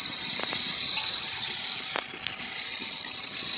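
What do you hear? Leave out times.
Donnerberg NM090 shiatsu massager's motor running with a faint, steady whir, its rotating kneading heads giving off an occasional sharp click.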